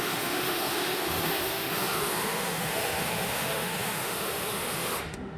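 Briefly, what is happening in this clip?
Gas torch flame hissing loudly and steadily while it melts a tungsten-carbide hardfacing rod onto a red-hot steel block.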